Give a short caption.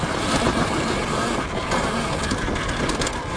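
Alta Redshift MXR electric dirt bike riding over dirt: no engine note, just the drive chain clacking on the sprockets, with tyre and suspension noise and many small knocks throughout.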